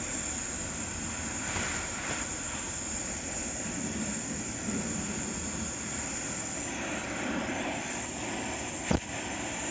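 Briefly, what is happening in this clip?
Gas welding torch flame hissing steadily at a metal joint.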